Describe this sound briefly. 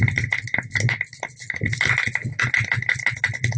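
Mixing resin in small clear plastic cups.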